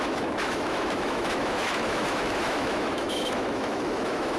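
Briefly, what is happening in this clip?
Steady rush of wind and road noise in a moving vehicle, heard at an open side window.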